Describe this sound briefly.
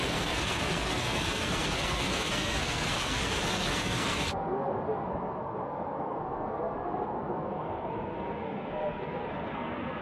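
Small waterfall pouring over rock ledges into a pool: a steady, loud rush of water.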